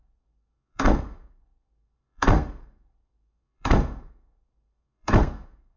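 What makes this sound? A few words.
thud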